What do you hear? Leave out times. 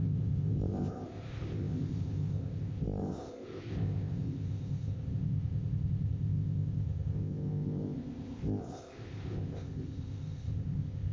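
Nissan 370Z's 3.7-litre V6 running through a newly fitted Flashark catback exhaust, revved again and again in short blips whose pitch rises and falls back, with spells of steady idle between the groups of revs.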